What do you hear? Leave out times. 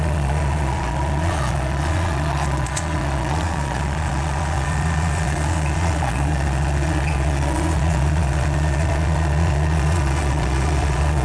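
Skid steer engine running steadily under load as the grapple root rake pushes through brush, with branches snapping and crackling.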